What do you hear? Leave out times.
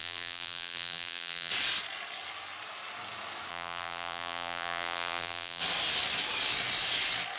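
Electric random orbital sander sanding a pallet-wood (jati belanda) beam.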